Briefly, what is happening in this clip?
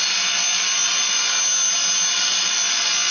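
Bench grinder with a coarse wheel grinding a steel pry bar, sparks flying.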